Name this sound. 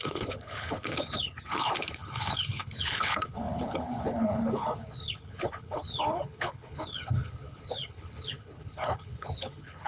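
plastic bag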